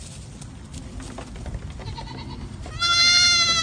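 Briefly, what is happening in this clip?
A goat kid bleating.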